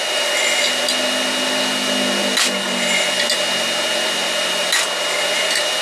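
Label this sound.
hammer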